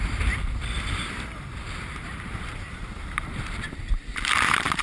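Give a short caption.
Wind buffeting the microphone and water rushing along the hull of a heeled sailboat in rough water.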